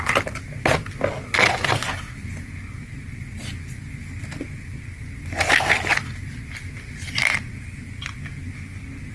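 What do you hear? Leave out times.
Plastic blister packs of fishing lures being handled in a cardboard box.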